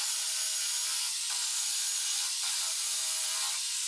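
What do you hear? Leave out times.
Electric hand drill, mounted in a drill press stand, running as its bit bores into plywood, with a steady high cutting hiss. The motor's whine sags in pitch under load and breaks off and starts again several times as hole after hole is drilled.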